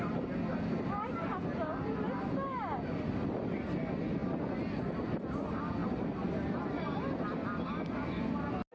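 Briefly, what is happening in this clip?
Boat engine running steadily under way: a continuous low drone with a rushing noise over it, and voices faintly in the background.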